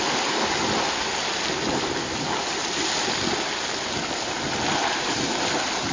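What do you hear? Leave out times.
Minute Man Geyser erupting: a steady rush of water and steam jetting from its sinter cone, with the splashing of falling water running through it.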